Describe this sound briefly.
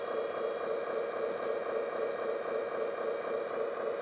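Small electric hydraulic pump of a LESU RC roll-off truck's crane running steadily with a constant whine while the hydraulic grab is worked. A few brief louder blips rise over the whine.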